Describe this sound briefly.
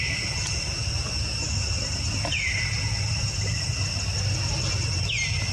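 Steady, high-pitched drone of insects, with a handful of short calls that fall sharply in pitch, about five in all, spaced unevenly.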